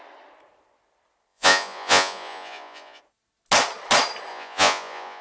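Glock pistol fired six times: a quick pair, then after a short pause four more shots. Each crack has a metallic ring after it.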